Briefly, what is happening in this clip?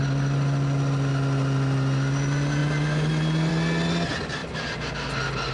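Mazda RX-7 FD with a 20B three-rotor twin-turbo rotary engine accelerating hard, heard from inside the cockpit: the engine pitch climbs in each gear and drops sharply at each of several upshifts.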